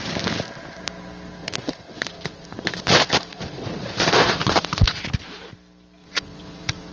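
Handling noise from a phone held against its microphone: scattered clicks and rustles, one louder knock about five seconds in, under a faint steady hum.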